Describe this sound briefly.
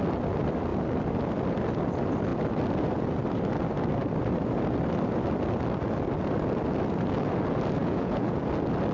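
Polaris Slingshot three-wheeler driving at steady road speed.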